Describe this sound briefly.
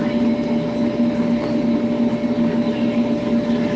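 Steady low electrical hum from an appliance, with a few faint clicks over it.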